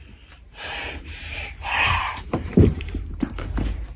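A small child breathing hard with excitement, a few loud panting breaths, then a sharp thump about halfway through followed by small knocks and rustles of handling.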